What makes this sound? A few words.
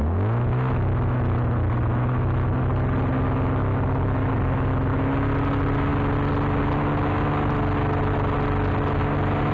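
snowmobile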